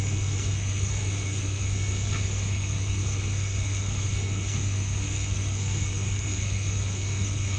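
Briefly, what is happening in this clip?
Steady drone of the ATR 72-600's turboprop engines and six-bladed propellers heard from inside the cabin in cruise.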